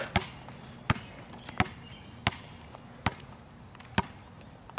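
A basketball being dribbled on an asphalt court: about six sharp bounces, one every half to three-quarters of a second.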